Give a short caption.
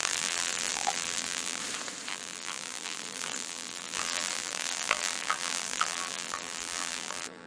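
Meat and diced bell peppers sizzling on a large round disc griddle over a propane burner, with clicks and scrapes of a utensil stirring the food.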